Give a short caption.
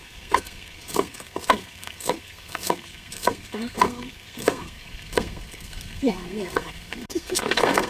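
Steel cleavers chopping carrots and long beans on a thick round wooden chopping block.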